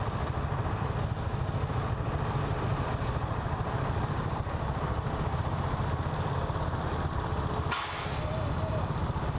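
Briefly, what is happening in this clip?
Motorcycle engine running steadily at low speed in slow, heavy traffic, mixed with the engines of the motorcycles, motor tricycles and truck around it.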